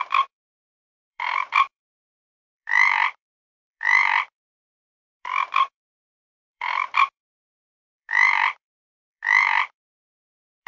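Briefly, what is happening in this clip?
A frog croaking over and over.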